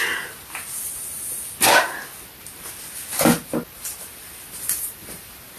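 Short puffs of breath blown through a running gaiter's fabric to test how breathable it is: a sharp puff about one and a half seconds in, then two quicker ones just under two seconds later.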